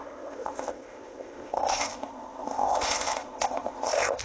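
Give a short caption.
Kitchen food-preparation noises: scattered clicks and light knocks.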